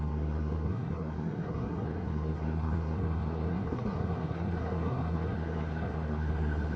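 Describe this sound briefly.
Tata Hitachi 200 tracked hydraulic excavator's diesel engine running steadily as it digs and swings to load a dump truck.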